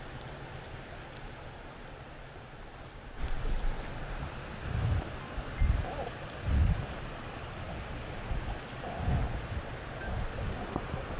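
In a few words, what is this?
stream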